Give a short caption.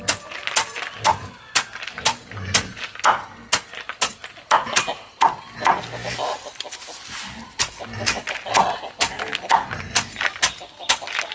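Machete chopping leafy greens and vines on a round wooden chopping board.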